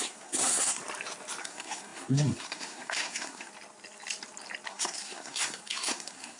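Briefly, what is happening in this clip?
Close-up eating sounds.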